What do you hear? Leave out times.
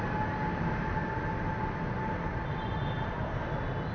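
MRT-3 train running through the station, a steady loud rumble with long thin squeals that slide slowly up and down in pitch.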